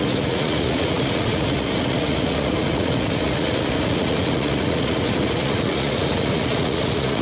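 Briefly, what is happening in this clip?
Khlong Saen Saep express boat's diesel engine running steadily at cruising speed, a loud drone mixed with the rush of the churning wake at the stern.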